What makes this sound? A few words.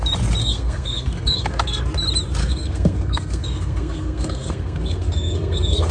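pigeon chick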